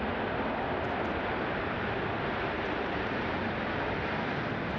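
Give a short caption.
Rockwell B-1B Lancer's four General Electric F101 afterburning turbofans at takeoff power, a loud steady jet noise as the bomber rolls down the runway, passes and heads away into liftoff.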